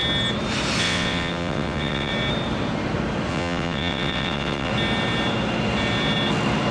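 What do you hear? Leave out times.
A fire alarm sounding three high beeps.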